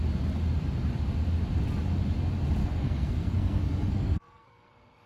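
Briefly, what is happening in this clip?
Engine and road noise heard from inside a moving bus.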